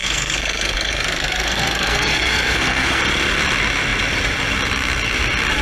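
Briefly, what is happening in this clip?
Go-kart engine at full throttle, its pitch climbing again and again as it accelerates out of each corner and dropping back as it slows into the next, over a steady hiss of rushing air.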